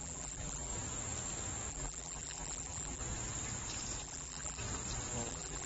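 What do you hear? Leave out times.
Insects chirping.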